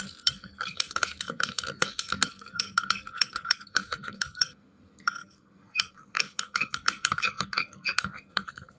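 Metal spoon stirring paste in a glass bowl, clinking and scraping rapidly against the sides. The stirring stops for about a second and a half around the middle, then starts again.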